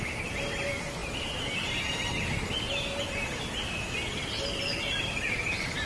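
Birds chirping and twittering, with a short lower note recurring every couple of seconds, over steady outdoor background noise.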